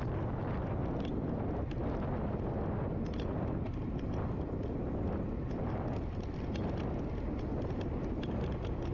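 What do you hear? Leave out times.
Wind rushing over the microphone while riding a bicycle, a steady heavy rumble with scattered small clicks and rattles.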